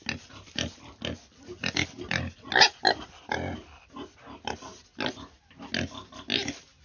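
Several boars grunting as they root and feed: short, irregular grunts about twice a second, the loudest about three seconds in.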